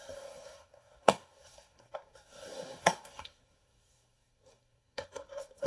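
Scoring stylus drawn along a groove of a paper scoring board through heavy 110 lb cardstock: a faint scraping stroke at the start and another around three seconds in, with a few light clicks of the tool and paper between.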